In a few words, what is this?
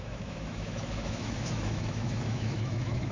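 car engine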